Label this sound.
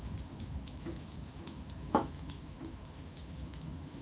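knitting needles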